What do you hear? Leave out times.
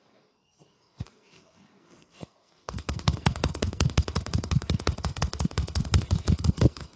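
Percussion massage (tapotement): hands striking a bare back in rapid, fast-repeating slaps and chops.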